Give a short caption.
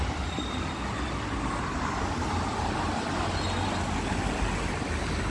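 Steady city street traffic: the rush of passing cars and buses.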